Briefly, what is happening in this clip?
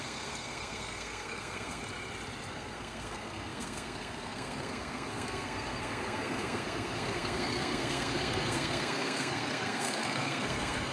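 Fendt 930 tractor's diesel engine idling steadily, getting louder as the microphone moves close along the tractor.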